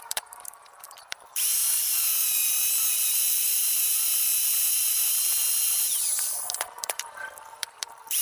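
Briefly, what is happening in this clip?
Electric angle grinder with a cutting disc grinding the heads off the steel rivets that hold the clutch damper plate on a Yamaha Sniper 150 clutch housing, a steady high-pitched whine with grinding hiss.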